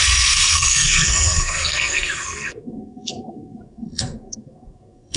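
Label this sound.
tap water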